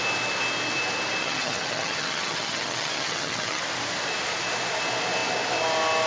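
O-gauge model trains rolling over the layout's track with a steady rumble and a faint high motor whine. About six seconds in, a locomotive's sound unit starts a sustained horn chord.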